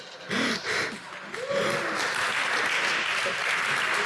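Audience applauding, starting about half a second in and growing fuller and steadier after about two seconds, with a few voices in the crowd.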